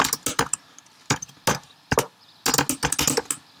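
Typing on a computer keyboard: quick keystroke clicks in short bursts, with brief pauses between the bursts.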